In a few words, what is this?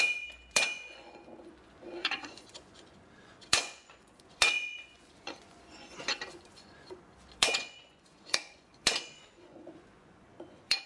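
hammer and anvil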